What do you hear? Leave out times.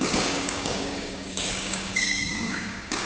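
Badminton rackets hitting a shuttlecock in a fast doubles rally.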